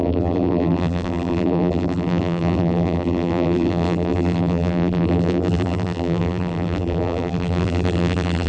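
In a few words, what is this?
wind noise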